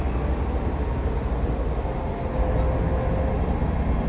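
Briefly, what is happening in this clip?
A GE and an EMD diesel-electric freight locomotive pass close by in turn, each with a deep, heavy engine drone. The first is loudest early on.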